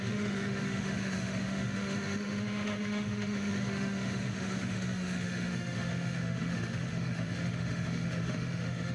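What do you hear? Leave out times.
Onboard sound of a winged dirt-track sprint car's engine running at fairly steady revs, with air rushing past the open cockpit.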